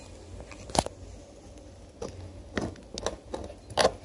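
A spatula stirring glue and laundry detergent in a bowl as the slime is activated: a few scattered sticky squelches and clicks, the sharpest about a second in, with more near the end.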